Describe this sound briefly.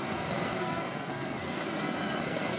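Helicopter with a shrouded fenestron tail rotor lifting off a helipad and climbing away: steady turbine whine over the rush of the rotors, slowly growing louder.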